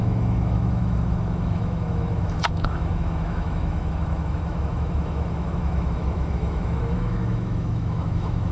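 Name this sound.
vehicle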